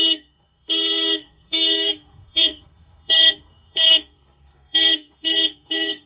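A pair of Bosch FC4 electric disc horns sounding in about ten separate beeps, most of them short and two held a little longer, then falling silent near the end.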